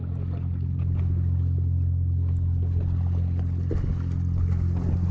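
Motorboat engine running steadily, a constant low drone, with a few faint clicks over it.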